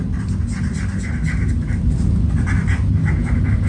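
A pen scratching faintly across paper as a word is written in a run of short strokes.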